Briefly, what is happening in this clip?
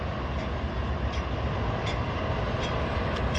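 Pair of BNSF diesel locomotives passing close at speed with a freight train.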